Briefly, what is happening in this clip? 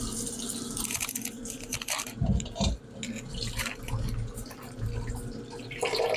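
Battered chile relleno frying in a saucepan of hot oil: sizzling.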